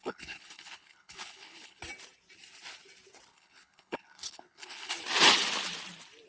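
Hoe and shovel chopping and scraping into forest soil and dry leaf litter while digging out a level spot: scattered short strikes, a longer, louder scraping rustle about four and a half seconds in, and a sharp strike at the end.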